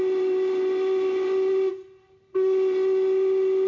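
Steam locomotive whistle blowing two long blasts on one steady pitch. The first cuts off about two seconds in; after a half-second break the second blast sounds on.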